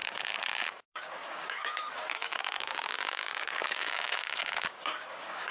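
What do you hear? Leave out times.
Thick paint being stirred and smeared with a plastic palette knife in a plastic palette: dense sticky clicking and scraping with a rising swish in each stroke.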